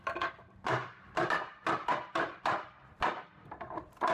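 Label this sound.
hammer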